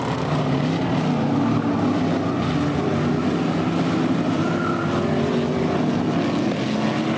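Several race car engines running together on a dirt speedway, their pitch wavering up and down as the cars speed up and slow, over a steady rumbling wash of engine noise.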